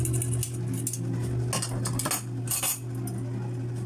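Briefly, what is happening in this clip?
Metal tongs and a metal spatula clinking and scraping against an aluminium pan while tossing rice noodles, in irregular clinks. A steady low hum runs underneath.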